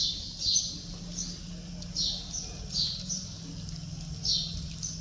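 A bird calling over and over: short, high chirps, each sliding down in pitch, more than one a second, over a steady low background rumble.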